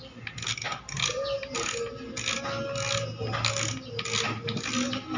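Ratcheting reel seat locking nut on a Gtech Jig Legend 662S jigging rod being turned by hand, clicking like a reel's drag in a run of sharp ticks about two a second.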